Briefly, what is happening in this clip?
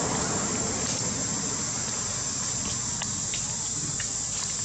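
Insects droning steadily at a high pitch over a low outdoor hum, with scattered sharp clicks and crackles of dry leaves on the ground.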